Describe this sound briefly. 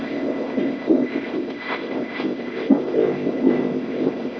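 DB class 420 electric multiple unit running, heard from its driver's cab: the motors and electrical equipment hum steadily with a constant high whine. Irregular clatter of the wheels on rails and points runs underneath.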